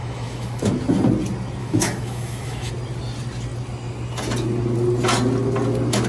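Stainless steel pellet grill lid being opened: a few knocks and clicks about a half to one and a half seconds in, over a steady low hum. A second, higher hum joins about four and a half seconds in.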